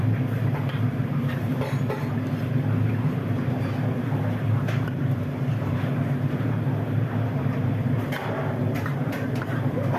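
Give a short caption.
Steady low drone of commercial kitchen machinery, with a few light knocks and clinks scattered through.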